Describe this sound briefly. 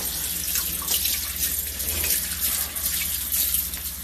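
Kitchen faucet's pull-down sprayer running steadily, spraying water over a wet dog in a sink to rinse off the shampoo. It makes an even high hiss with a few brief splashes.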